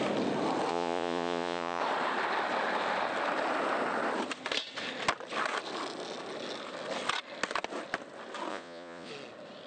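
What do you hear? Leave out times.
Skateboard wheels rolling on asphalt, a steady rumble that rises and falls, broken now and then by sharp clacks of the board.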